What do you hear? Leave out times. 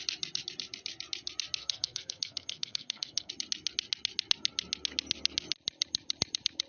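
Lato-lato clacker toy: two plastic balls on a string knocking together in a fast, steady clacking rhythm.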